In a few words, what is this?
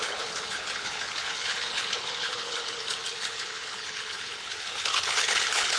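toy gear mechanism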